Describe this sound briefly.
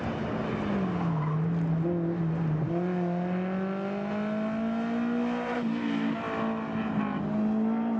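A car's engine driven hard through an autocross course, its pitch repeatedly climbing under acceleration and dropping back on lifts and shifts.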